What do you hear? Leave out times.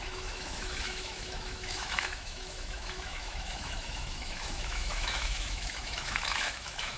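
Floor fountain's rows of water jets spraying up from nozzles in the paving and splashing back down onto the wet stone: a steady rush of falling water broken by frequent splashes.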